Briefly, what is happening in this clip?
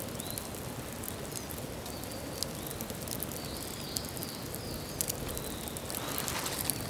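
Wood campfire crackling: irregular sharp pops and snaps over a steady soft hiss of burning sticks.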